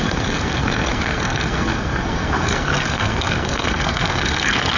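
Steady wind rumble on the microphone with water lapping against a kayak. From about three seconds in there is a run of small clicks and ticks.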